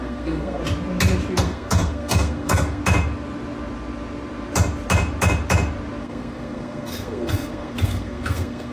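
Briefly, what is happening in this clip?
Hand hammer tapping a drift punch through a hot steel bottle-opener blank on an anvil, drifting the punched hole open: six sharp metal strikes, a pause, four more.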